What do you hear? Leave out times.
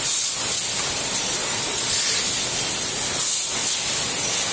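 A loud, steady hiss, like rushing air or spray.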